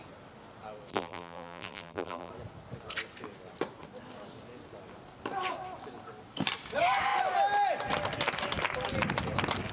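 A tennis rally: a serve, then racket strikes on the ball about once a second, each a sharp pop. About six and a half seconds in, the point ends in a loud shout, followed by clapping from the spectators.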